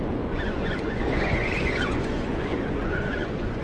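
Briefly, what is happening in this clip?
Steady rush of heavy current below a dam with its spill gates open, water churning past at high flow.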